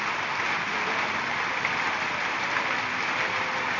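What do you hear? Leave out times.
Steady rain falling, with water pouring in streams off the edge of a tarp.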